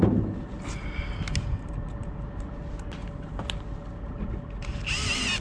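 A thump just after the start and a few light clicks and knocks, then near the end a cordless drill/driver runs for about half a second with a wavering whine, driving a stainless screw to fix the epoxied plywood hatch base to the deck.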